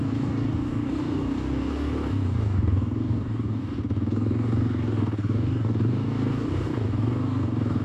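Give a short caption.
Honda Dominator NX650's single-cylinder four-stroke engine running under load as the bike is ridden over rocky ground, its revs rising and falling with the throttle.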